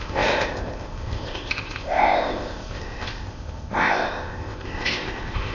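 A man breathing heavily while straining through a set on a pullover machine: four loud breaths, about two seconds apart.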